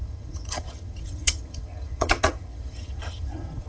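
A small cardboard trading-card pack box being opened and handled: its lid slides off and the box is set down, giving a few light clicks and scrapes, with a quick run of clicks near the middle.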